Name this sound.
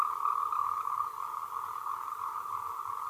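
animal call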